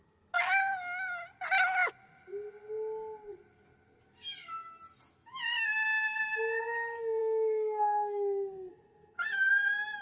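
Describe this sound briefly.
Female cat in heat yowling her mating call: about a dozen long calls, each bending up and down in pitch, with short pauses between them.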